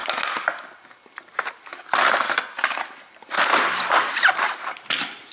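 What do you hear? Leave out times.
Crinkly plastic packaging crackling as it is handled, in three spells of crackling.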